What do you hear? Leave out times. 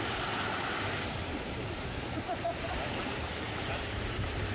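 Small waves lapping onto a sandy beach.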